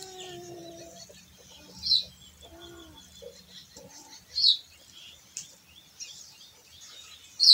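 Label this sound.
chick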